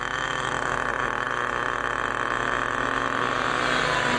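Radio-controlled model helicopter in flight, its small engine and rotor giving a steady high-pitched whine that rises slightly in pitch near the end.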